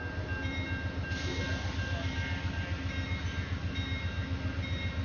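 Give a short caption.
Diesel locomotive of an Amtrak passenger train, a P42DC, running with a steady low drone as it approaches slowly.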